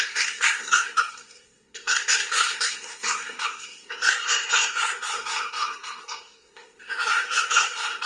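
Baby laughing hard in four long fits, each a quick run of high-pitched laughs, with short pauses for breath between them.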